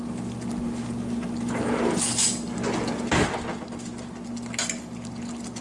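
A metal spoon scraping and clinking against a stainless steel pan of thick tomato gravy as a spoonful is scooped out to taste. There are a few short scrapes and clinks, about two, three and a half and five seconds in, over a steady low hum.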